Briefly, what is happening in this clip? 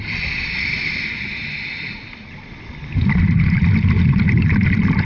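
Scuba diver breathing through a regulator underwater.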